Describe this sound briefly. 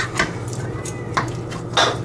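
A metal fork knocking and scraping against a glass baking dish as it digs into a cheesy casserole, giving about eight irregular sharp clicks and taps over a steady low hum.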